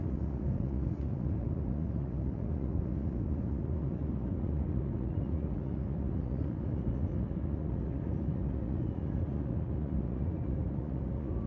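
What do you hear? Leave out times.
Airbus A320 passenger cabin in flight: a steady low rumble of engines and airflow, with a faint steady hum above it.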